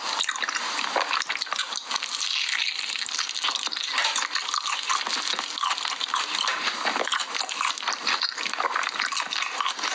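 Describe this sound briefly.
Close-miked crunching and chewing of sauce-glazed fried chicken: a dense, steady run of crackles from the crisp coating.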